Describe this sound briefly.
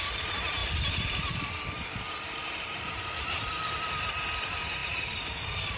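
Traxxas Rustler RC truck's motor whining at a steady, slightly wavering pitch as it drifts in circles with its wheels spinning through snow.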